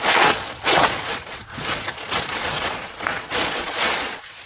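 Plastic packaging rustling and crinkling as a t-shirt is taken out of it. There are a couple of louder crackles in the first second, then softer rustles that die away near the end.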